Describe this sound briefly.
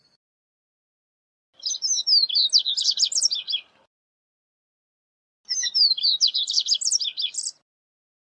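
Male double-collared seedeater (corbatita) singing.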